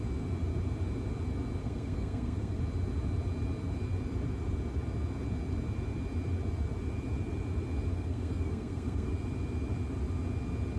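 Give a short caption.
Steady flight-deck noise of a Fokker 100 jet airliner on a stabilized final approach.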